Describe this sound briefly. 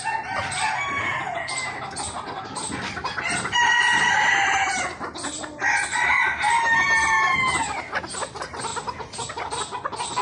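A flock of caged chickens clucking and calling over one another, with roosters crowing several times.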